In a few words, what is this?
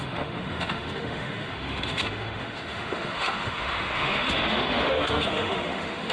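vehicle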